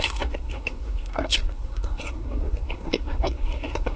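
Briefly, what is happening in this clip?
Close-miked eating: biting into chocolate-coated cream puffs and chewing, with many short, sharp crackles and smacks at an irregular pace. A steady low hum sits underneath.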